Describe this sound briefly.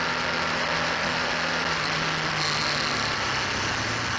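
BMW R1200S's air/oil-cooled boxer twin running hard at track pace, heard from a camera mounted on the bike, its note rising and falling several times with the throttle. A heavy, steady rush of wind runs underneath.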